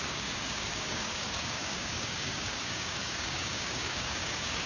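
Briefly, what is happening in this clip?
Wachirathan Waterfall pouring down its rock face: a loud, steady rush of falling water with no let-up.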